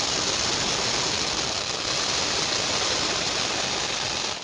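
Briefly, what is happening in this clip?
About 10,000 metal BBs pouring down and piling onto a hard surface in one long, dense, steady rattling stream.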